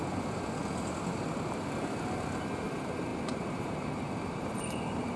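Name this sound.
police siren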